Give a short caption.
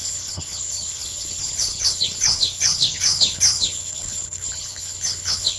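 A songbird singing.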